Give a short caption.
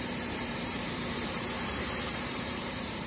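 Ackley Machine Corp tablet printer running.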